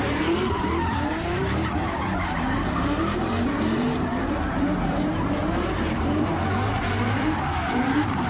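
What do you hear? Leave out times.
A car doing donuts on asphalt: its engine revs up and drops back over and over while the tyres skid and screech.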